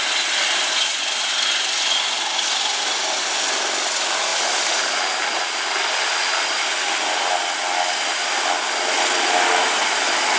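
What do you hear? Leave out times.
Airbus Helicopters H225M military helicopter lifting off a ship's flight deck: the steady roar of its twin turboshaft engines and main rotor, with a thin high turbine whine running through it.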